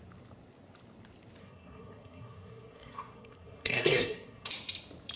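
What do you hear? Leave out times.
Metal kitchen utensils clanking and clinking against a cooking pot.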